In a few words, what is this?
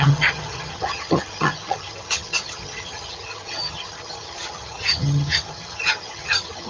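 strainer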